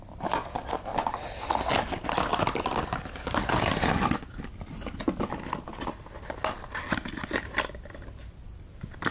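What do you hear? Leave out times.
Speedcube packaging being opened by hand.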